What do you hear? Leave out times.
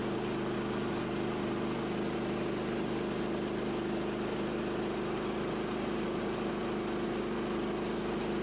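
The engine of a Woodland Mills HM130MAX bandsaw sawmill running steadily at one even pitch while the band blade cuts through a large ponderosa pine log.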